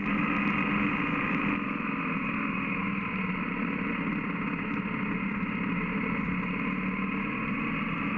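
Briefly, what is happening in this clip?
BMW GS motorcycle's flat-twin boxer engine running at a steady cruise, mixed with wind and road noise on a bike-mounted camera.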